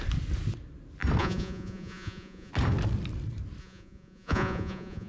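Sledgehammer striking a concrete block wall three times, about a second and a half apart. Each blow is a sharp hit that dies away, as the last block is broken out of the wall.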